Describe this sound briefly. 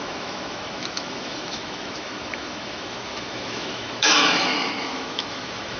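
Irregular metallic clicks and taps of pliers working the push-on wire connectors onto an AC condenser's run capacitor terminals.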